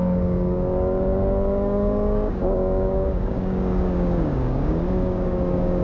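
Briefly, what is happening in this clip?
Sport motorcycle engine under way through a run of bends, its pitch rising and falling with the throttle and dipping sharply and briefly several times at gear changes, over wind rush.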